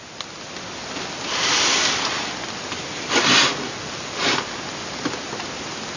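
Handling noise: soft rustling swishes from hands and the handheld camera moving over a model kit box, the loudest about three and a half seconds in, with a few faint clicks.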